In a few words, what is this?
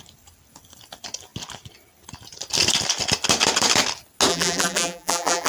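candy wrapper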